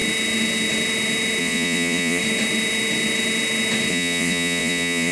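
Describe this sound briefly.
Hydraulic test rig with a 12V proportional valve running.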